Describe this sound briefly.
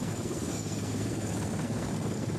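Marine One, a Sikorsky VH-3D Sea King helicopter, running loud and steady: the rotor and its twin turbine engines as it flies in and hovers low to land.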